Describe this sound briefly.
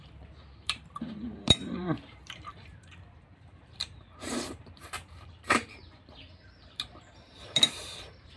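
Close-up eating sounds: irregular wet smacking and sucking at the lips as curried snails are sucked from their shells, with light clicks of shells and fingers against a metal bowl.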